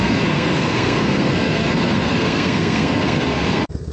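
Motorcycle ridden at road speed, its engine running steadily under heavy wind noise. The sound cuts off suddenly near the end, leaving a quieter low rumble.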